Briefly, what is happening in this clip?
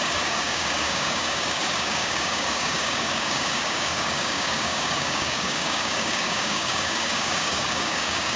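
Small mountain waterfall pouring down a rocky chute into a plunge pool, a steady, unbroken rush of falling water.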